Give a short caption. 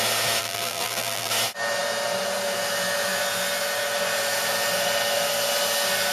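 Loud, steady rushing noise of the electric blower fan that keeps a bag-jump airbag inflated.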